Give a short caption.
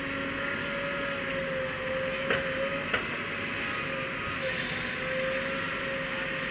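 JCB 3DX Super backhoe loader's diesel engine running close by, with a steady whine that wavers slightly in pitch as the load changes.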